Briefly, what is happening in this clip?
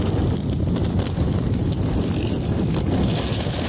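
Steady wind rush on the microphone over the engine and road noise of a moving vehicle, with passing street traffic.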